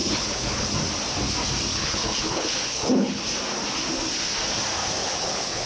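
Air-blower nozzle hissing steadily as it blasts snow off ski clothing and gear, with a short knock about three seconds in.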